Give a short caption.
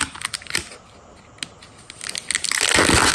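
Foil trading-card pack wrapper being torn open and crinkled in the hands.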